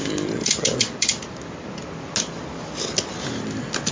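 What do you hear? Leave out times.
Snap-off utility knife cutting through plastic wrap and packing tape on a cardboard box: irregular short scratchy slices and sharp clicks.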